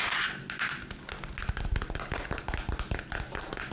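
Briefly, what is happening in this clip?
Long acrylic fingernails tapping and scratching on a Nivea cream jar held close to the microphone, in quick irregular runs of sharp clicks.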